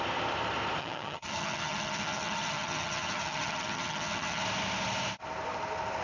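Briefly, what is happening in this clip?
Vehicle engines idling steadily, with the sound changing abruptly several times as the footage cuts between shots. In the later shots this is a fire department ambulance's engine idling.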